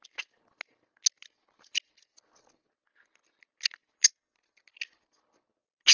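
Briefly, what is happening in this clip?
Small 3D-printed plastic pegs and a printed tolerance test block clicking and tapping together as they are handled and pushed into the block's holes: a scattering of short, sharp clicks.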